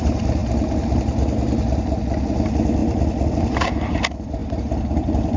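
Motorcycle engine idling, a steady low rumble. About three and a half seconds in there are two short, sharp knocks about half a second apart.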